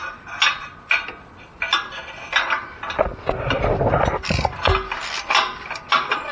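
Hand socket ratchet clicking in short back-and-forth strokes, about two a second, loosening a bolt on a catalytic converter. Two sharp metal knocks a little past the middle, the second the loudest.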